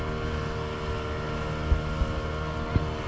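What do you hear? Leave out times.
A small motorboat's engine running steadily under way, with a constant droning hum over the rush of water and wind.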